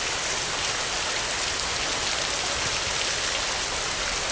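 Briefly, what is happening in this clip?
Steady rain falling: an even, unbroken hiss with countless small drop impacts ticking through it.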